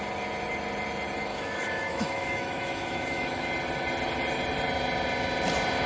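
Steady electric hum of a baling machine's hydraulic power unit running, a constant drone made of several steady tones.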